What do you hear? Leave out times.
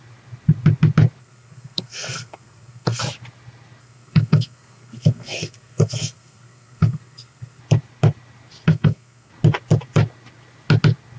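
Irregular sharp taps, sometimes two or three in quick succession, with a few short scratchy scrapes: a small white mark-making tool pressed and dragged onto a paper journal page on a tabletop, printing short lines of white acrylic paint.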